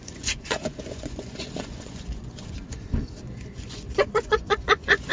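Scattered light clicks and crinkles of takeaway packaging being handled, then about a second of quick, rhythmic laughter pulses a little past the middle, the loudest sound.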